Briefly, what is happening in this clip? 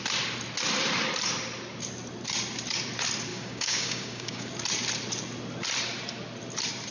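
Ceremonial rifle drill: an irregular, fast series of sharp slaps and clacks as hands strike the rifles while they are spun, tossed and caught, with louder cracks now and then.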